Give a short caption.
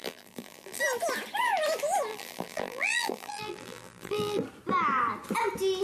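Young children's voices on and off, with hands scratching and picking at packing tape on a cardboard box and some crinkling.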